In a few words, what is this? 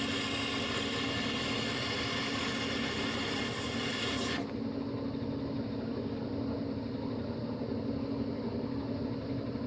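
butane torch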